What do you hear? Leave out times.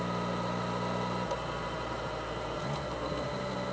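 Yamaha MT-09's three-cylinder engine running steadily, its note shifting a few times.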